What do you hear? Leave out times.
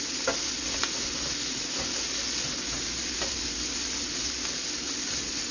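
Small pieces of shrimp sizzling steadily in a lightly oiled nonstick frying pan as they are tossed and stirred with tongs, with a few light clicks along the way.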